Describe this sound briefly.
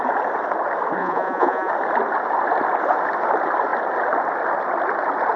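Shallow river water running steadily over rocks and stony riffles, an even rushing babble with no breaks.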